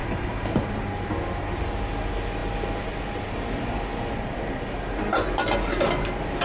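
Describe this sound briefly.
Stainless steel saucepans clinking against each other on a display rack.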